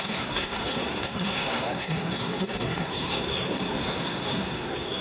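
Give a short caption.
Birds chirping.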